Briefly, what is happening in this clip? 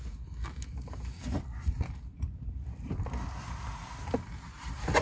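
A person eating a taco: soft chewing and crunching mixed with paper towel and wrapper rustling and crinkling.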